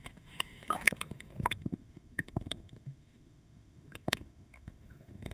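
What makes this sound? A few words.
water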